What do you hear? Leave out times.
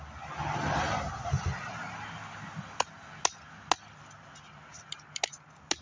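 Knife being batoned down through a block of wood.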